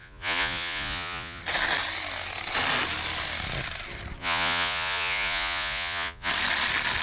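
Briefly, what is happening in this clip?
Saker 4-inch mini cordless electric chainsaw running at speed, its chain and motor giving a loud, steady whine.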